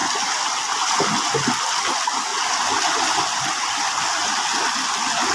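Steady rushing of a rain-swollen, muddy stream flowing fast over rocks.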